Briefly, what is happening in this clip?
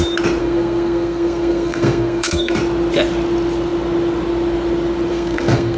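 Candela GentleYAG Nd:YAG laser handpiece firing pulses during hair removal on the chin.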